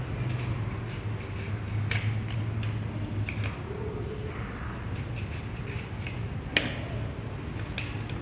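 Scissors snipping paper: a series of sharp clicks, the loudest about six and a half seconds in.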